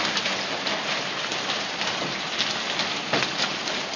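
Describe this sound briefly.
Hail falling steadily: a dense hiss of hailstones, with many sharp clicks at irregular intervals as individual stones strike.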